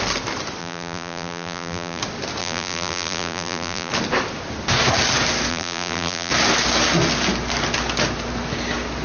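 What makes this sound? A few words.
cat tunnel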